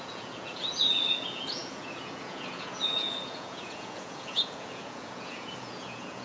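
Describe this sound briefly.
Songbirds calling.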